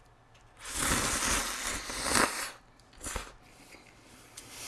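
Close-miked slurping of shrimp cup ramen noodles: one long slurp of about two seconds, then a short slurp and a softer sip near the end.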